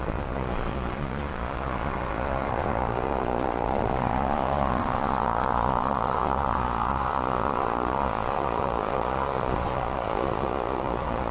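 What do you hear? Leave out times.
Yamaha XMAX maxi-scooter running steadily under way, its engine sound mixed with wind and road noise.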